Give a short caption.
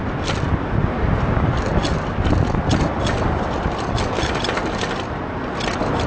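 Riding noise from an e-bike on city streets: a steady low rumble of road and traffic noise with light rattling and clicking from the bike.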